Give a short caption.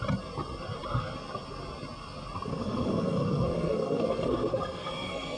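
Underwater sound of a scuba diver's regulator.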